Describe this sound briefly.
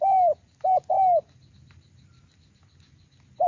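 Spotted dove cooing, a decoy bird with a high-pitched call.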